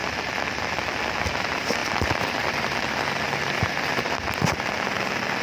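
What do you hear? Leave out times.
Steady rain falling on the ground and platform, an even hiss with a few sharp taps now and then.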